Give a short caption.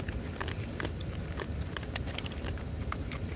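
Baby raccoon eating dry kibble from a metal pan: a steady run of small, irregular crunches and clicks as it chews.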